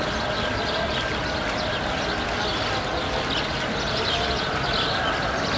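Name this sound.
birds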